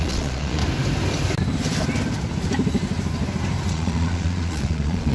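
Street traffic noise: a steady low rumble of passing vehicles, with faint voices and a few light knocks.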